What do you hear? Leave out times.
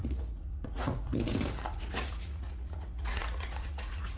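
Clear plastic wrapping crinkling and tearing by hand as a sealed trading-card box and its packs are unwrapped.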